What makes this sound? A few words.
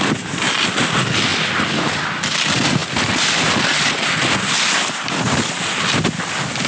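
skis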